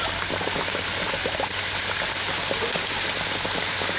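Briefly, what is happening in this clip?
Chicken samosas deep-frying in hot oil in an aluminium karahi.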